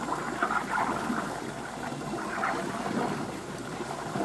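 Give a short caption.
Water running and trickling steadily into the beavers' pool, with irregular louder gurgles.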